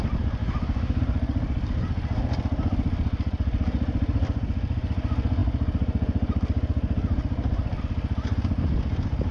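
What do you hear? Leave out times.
CFMoto 520S ATV's single-cylinder engine running steadily while riding over a rocky trail, with a little clatter from the stones and the machine.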